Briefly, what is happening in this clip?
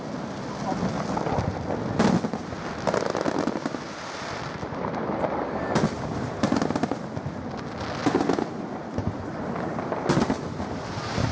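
Fireworks salute.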